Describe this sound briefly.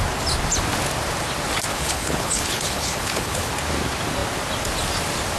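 Great spotted woodpecker pecking at peanuts through a wire-mesh feeder: scattered light ticks and taps at irregular intervals.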